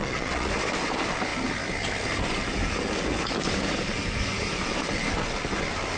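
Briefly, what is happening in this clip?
YT mountain bike riding fast down a rocky, rooty dirt trail: tyres running over loose stones and roots with the bike rattling throughout, and several sharp knocks from rock and root hits.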